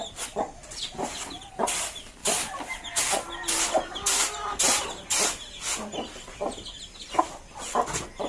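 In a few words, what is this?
broom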